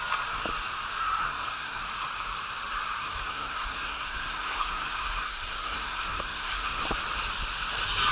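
A rider sliding down an enclosed plastic tube water slide: a steady rush of running water and sliding noise inside the tube, with a few light knocks, growing louder near the end.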